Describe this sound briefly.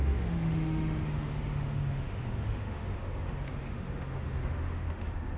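Road traffic.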